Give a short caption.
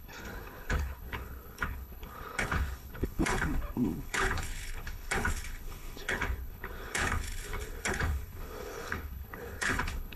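Hydraulic trolley jack being pumped to raise a car's front suspension.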